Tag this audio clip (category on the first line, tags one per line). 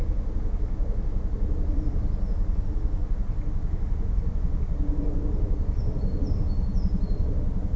Soundscapes > Nature
field-recording
meadow
phenological-recording
raspberry-pi
soundscape
nature
alice-holt-forest
natural-soundscape